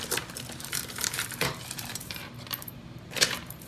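Metal and stone jewelry pieces clinking and rattling together as they are handled, a run of small clicks with one louder clack about three and a half seconds in.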